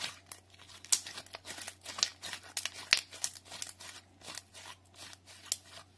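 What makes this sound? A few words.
slime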